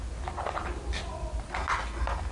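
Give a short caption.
Small screwdriver clicking and scraping against the plastic back of a toy RC car's remote control while the battery-cover screw is undone: irregular sharp light clicks and ticks, a few at a time.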